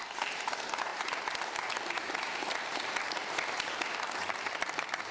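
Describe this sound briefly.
Audience applauding.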